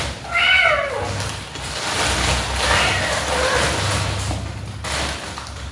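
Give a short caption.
Kitten meowing.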